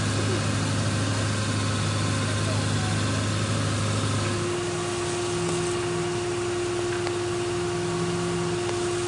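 An engine idling steadily. About four seconds in, a low hum gives way to a steady higher-pitched drone.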